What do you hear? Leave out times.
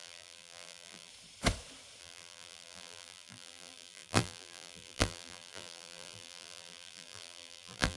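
Tall elephant grass being cut by hand with a blade.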